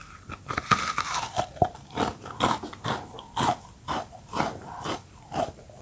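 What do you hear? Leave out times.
Chewing frozen lemony sponge.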